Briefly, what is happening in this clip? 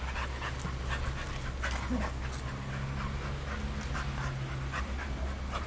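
Two dogs play-wrestling, panting hard, with short scuffling and clicking noises as they grapple and tumble on grass, over a low steady rumble.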